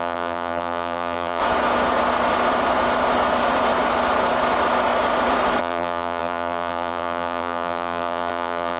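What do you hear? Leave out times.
Semi truck's diesel engine idling, a steady unbroken hum close by.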